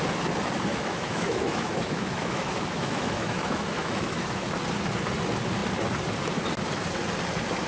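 Steady rush of storm wind and rain over choppy water, with no tone or rhythm, as a squall sets in.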